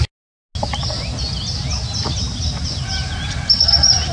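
Small birds chirping over and over in short high notes over a steady low rumble of outdoor ambience. About three and a half seconds in there is a brief, louder high trill. Near the start the sound cuts out completely for about half a second.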